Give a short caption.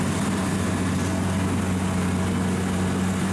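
Kubota rice combine harvester's diesel engine running at a steady speed with a constant low hum, with no revving or breaks.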